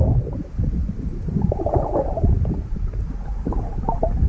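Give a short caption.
Muffled, uneven rumbling and gurgling of water picked up underwater by a GoPro in its waterproof housing, stirred by a swimmer's movements.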